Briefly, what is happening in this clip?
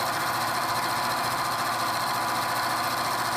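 Milling machine spindle driving a high-speed-steel cobalt roughing end mill through steel bar stock, cutting a slot about 0.4 inch deep and 0.2 inch wide in one slow pass. It gives a steady cutting drone with a constant whine running through it, and the cut runs smoothly.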